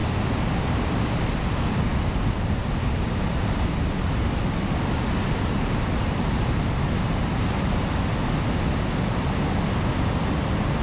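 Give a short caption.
Class 6 white-water rapids of the Upper Niagara River rushing in a loud, steady wash of water noise, deepest in the low end.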